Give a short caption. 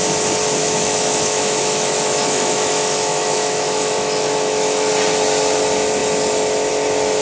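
Kärcher 140-bar pressure washer running with a steady motor-and-pump whine under the hiss of its high-pressure water jet hitting a car's bodywork. The spray hiss dips briefly a few times.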